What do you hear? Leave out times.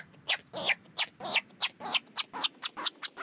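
A Biewer Terrier puppy barking over and over, played back sped up so the barks are quick and high.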